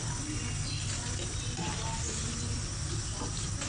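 Gram-flour potato and onion pakoras sizzling steadily as they deep-fry in hot oil in a karahi, with a few light clicks of a slotted spatula against the pan as they are lifted out.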